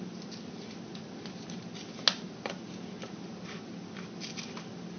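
Scissors snipping through paper: a run of short, faint snips, with one sharper, louder snip a little over two seconds in.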